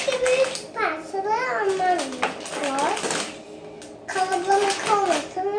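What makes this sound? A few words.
child voice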